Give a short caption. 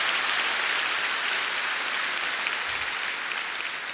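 Audience applauding, a steady wash of clapping that slowly dies away.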